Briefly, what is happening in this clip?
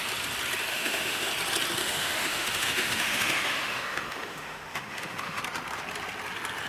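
HO-scale Lima D342 model diesel locomotive pulling its train of passenger cars around the track.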